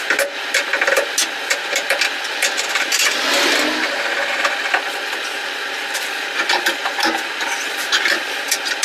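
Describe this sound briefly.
Clicks and knocks of hand tools and a wooden workpiece being handled and set down on a stopped spindle moulder's metal table, over a steady background hum.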